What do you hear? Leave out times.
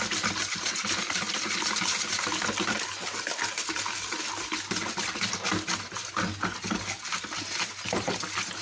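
Hand whisk stirring flour into a runny batter in a plastic bowl.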